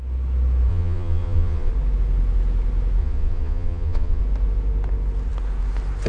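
Car engine idling: a low, steady rumble that fades in at the start, with two faint clicks in the second half.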